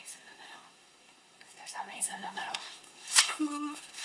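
Soft whispered speech over the rustle of paper pages as a hardcover journal is leafed through and opened, with one sharp snap about three and a half seconds in, then a short hummed sound.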